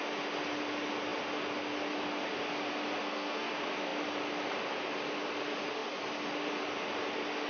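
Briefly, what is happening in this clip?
Industrial beam saw running: a loud, steady rushing noise from its saw motors and dust extraction over a constant hum.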